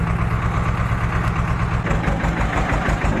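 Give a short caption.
Ursus C330 tractor's two-cylinder diesel engine being started.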